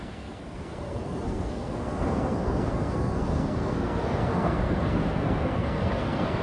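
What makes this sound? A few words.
boat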